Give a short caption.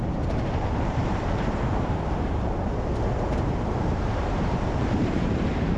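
Steady rumbling wind and road noise from a moving car, with wind buffeting the microphone.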